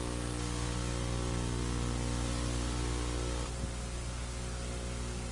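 Steady electrical mains hum with a layer of hiss, the noise floor of an analogue VHS tape transfer. About three and a half seconds in, the higher tones of the hum drop out and the hiss changes.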